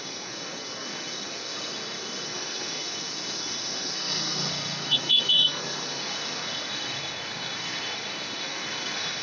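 Swollen floodwater rushing and churning, a steady noisy rush. About five seconds in, three short high-pitched beeps cut through, louder than the water.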